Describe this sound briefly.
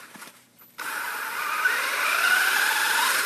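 Electric RC truck on a 3S LiPo, its motor and drivetrain whining in a series of throttle bursts with short gaps, the pitch rising and falling as it drives over snow.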